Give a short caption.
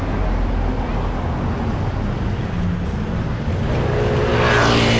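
Steady rumble of road traffic on a busy city street.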